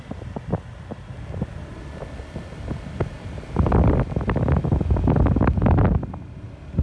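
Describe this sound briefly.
Wind buffeting on the microphone of a moving vehicle, with engine and road noise running underneath.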